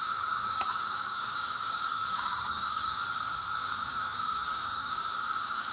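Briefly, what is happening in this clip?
Chorus of 17-year periodical cicadas (Brood X), many males calling together to attract mates in a steady, unbroken drone.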